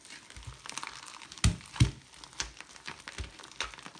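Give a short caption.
Fluffy slime being kneaded, stretched and torn apart by hand in a bowl: a continuous sticky crackling and tearing, with a handful of louder, deeper pops scattered through it.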